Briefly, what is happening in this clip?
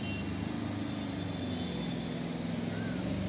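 Motor traffic driving through a flooded street.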